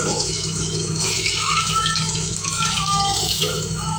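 Arbi leaf fritters sizzling and crackling as they fry in hot oil, stirred with a metal spoon. The sound cuts off suddenly near the end.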